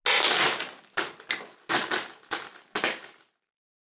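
Close-up crackling, crunching noises: one longer crunch about a quarter second in, then about six short crackles at uneven intervals.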